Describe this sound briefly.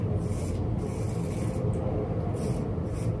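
Straight razor scraping through lathered long stubble on the neck in a series of short, faint strokes, over a steady low hum.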